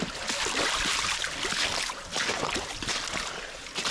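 A hiker's footsteps squelching and splashing through thick mud and shallow water, in an irregular run of steps.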